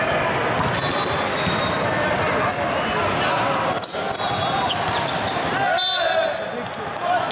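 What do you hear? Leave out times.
Volleyball tournament hall ambience: a steady hubbub of many overlapping voices from players and spectators, with repeated thuds of volleyballs being struck and bounced. Short high whistle blasts sound several times, echoing around the large hall.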